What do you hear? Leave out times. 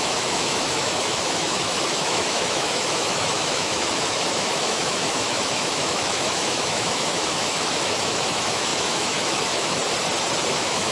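Waterfall making a steady, loud rushing noise.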